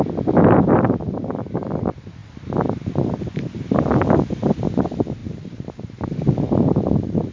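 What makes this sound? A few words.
wind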